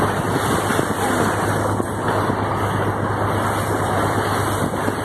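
A boat underway: its motor drones steadily under wind buffeting the microphone and water rushing past the hull.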